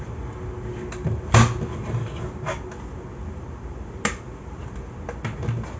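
Plastic CD jewel case snapping shut with one sharp, loud click a little under one and a half seconds in, followed by a few softer plastic clicks and taps as the case is handled and put down.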